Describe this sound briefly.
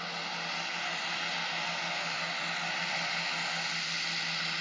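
Twin Garrett TPE331 turboprop engines of a Mitsubishi MU-2J during landing rollout and taxi: a steady propeller drone under a high turbine whine.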